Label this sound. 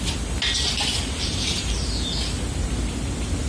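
bird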